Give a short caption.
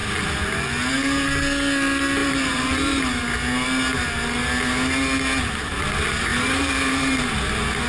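Snowmobile engine running through deep powder, its pitch rising and falling with the throttle.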